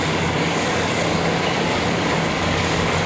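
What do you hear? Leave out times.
Heavy diesel engines running steadily: a Caterpillar 375 excavator working under load as it digs rock and loads a Caterpillar 769D off-highway dump truck, with its idling truck alongside. A deep, even engine hum carries throughout.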